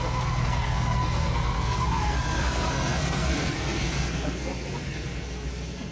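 Steady low rumble of road traffic on a wet roadside, with faint voices; it eases slightly near the end.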